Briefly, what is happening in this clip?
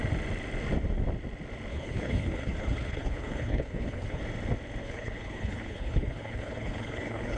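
Motorcycle engine running steadily while the bike is ridden along a dirt road, with continuous low rumble from wind and the road.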